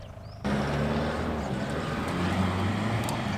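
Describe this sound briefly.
Off-road SUV engines revving hard under load on a steep sandy climb, the revs rising and falling.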